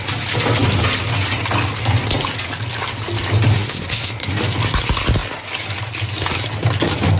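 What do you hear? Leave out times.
Twin-shaft plastic shredder's cutter discs crunching and cracking hard plastic scrap, with a continuous clatter of breaking pieces over the steady low hum of the drive.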